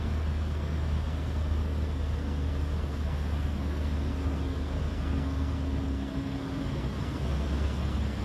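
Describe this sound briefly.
Ultralight aircraft's piston engine and propeller running, heard inside the cockpit with rushing air noise.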